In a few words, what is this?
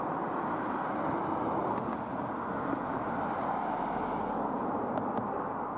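steam locomotive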